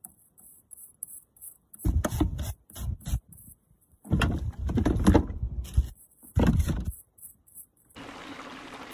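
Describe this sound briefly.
Short, choppy bursts of a brush scrubbing a bicycle wheel hub in soapy water.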